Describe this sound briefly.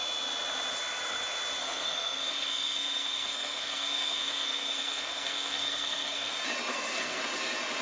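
A spinning abrasive wheel on a power tool grinds rust and scale off a steel axe head.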